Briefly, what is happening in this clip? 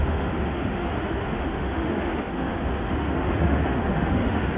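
Ocean surf surging and churning into a narrow rocky inlet, a steady rush of breaking waves and spilling water.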